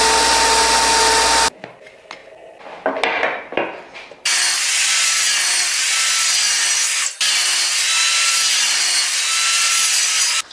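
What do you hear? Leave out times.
Belt grinder running, its abrasive belt rubbed with a crepe rubber cleaning stick. The work is edited into several loud stretches of steady machine noise, each with its own whine and hum, with brief quiet gaps and a few clicks between them.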